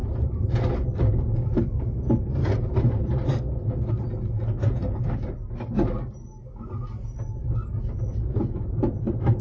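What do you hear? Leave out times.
Riding in a miniature railway coach behind its locomotive.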